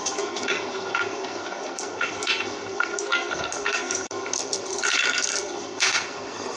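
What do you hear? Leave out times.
Marbles clacking together in a hand and dropped one by one onto a wooden groove track, rolling down and clicking against the wood and against each other as they stack up in a line. The clicks come singly and in short rattling clusters.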